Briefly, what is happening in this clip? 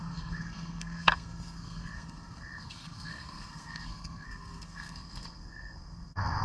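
Insects, crickets among them, calling in a steady high whine.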